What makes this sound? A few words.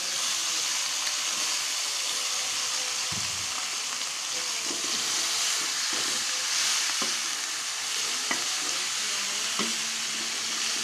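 frying vegetables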